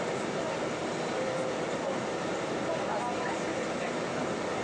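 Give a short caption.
Steady hum inside a stationary bus, its engine idling, with faint indistinct voices of passengers.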